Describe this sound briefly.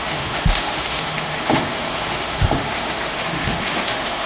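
Olive oil sizzling steadily in a frying pan as fried potato and onion are lifted out with a slotted spatula, with a few soft knocks of the utensil.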